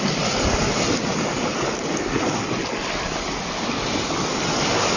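Steady rushing of a fast, swollen, muddy river in flood, its water running high with a strong current.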